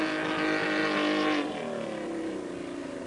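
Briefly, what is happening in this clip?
Racing car engines running hard, their pitch rising and falling as the cars accelerate and back off through the turns.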